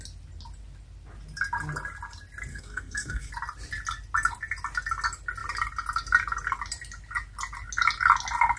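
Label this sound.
pouring water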